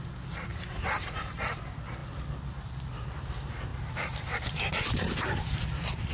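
Rottweiler panting during play, with a few short sharp barks. A loud cluster comes about four and a half seconds in, and the loudest single bark comes near the end.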